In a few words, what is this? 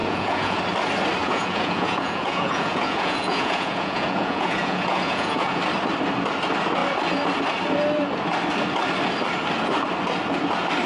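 train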